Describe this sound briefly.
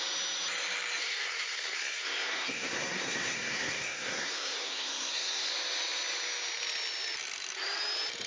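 Angle grinder cutting into a solid cast-aluminum piece, its motor whine sagging and recovering again and again as the disc bites.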